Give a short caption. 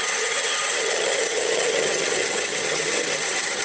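Sampled Hemi engine sound played by the Snap-on Hemi engine clock's sound chip, triggered by its ignition key: the recorded engine idles and revs.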